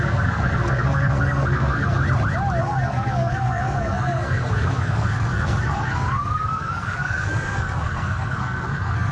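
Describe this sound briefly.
Police motorcycle sirens sounding, several overlapping.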